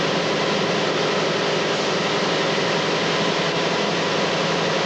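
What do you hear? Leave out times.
Mark VII Aquajet GT-98 touchless car wash machine running steadily: a constant rushing noise with a steady motor whine underneath.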